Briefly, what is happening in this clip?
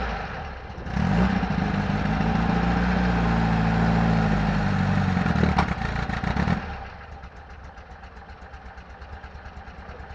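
A vehicle engine starting and running, its pitch rising and falling as it is revved.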